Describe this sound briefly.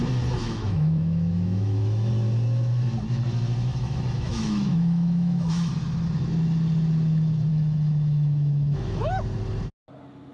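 Big-turbo Volvo 745 on a drag run.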